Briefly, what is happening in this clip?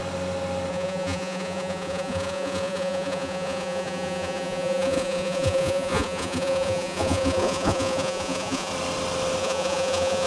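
Excavator's diesel engine and hydraulics running steadily while it digs, with a constant whine over the engine drone. The whine briefly drops and climbs again late on.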